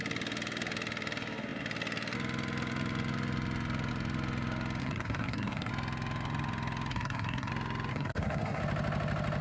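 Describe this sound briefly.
Single-cylinder diesel engine of a two-wheel walking tractor running steadily.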